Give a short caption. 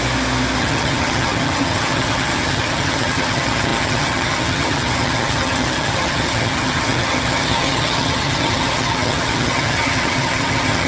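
Large sawmill band saw running steadily as its blade rips lengthwise through a block of teak.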